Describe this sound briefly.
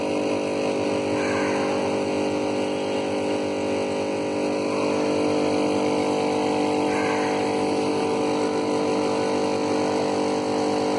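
Aquarium air pump humming steadily, a constant electrical drone made of several fixed tones.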